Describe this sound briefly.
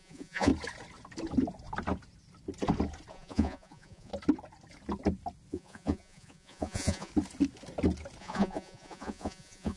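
Water slapping and knocking against the hull of a small fishing boat.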